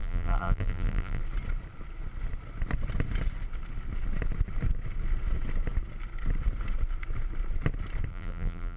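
Mountain bike rolling over a rough, rocky dirt road, heard from a chest-mounted action camera: a steady rumble of tyres and wind on the microphone with frequent rattles and knocks from the bike over the stones.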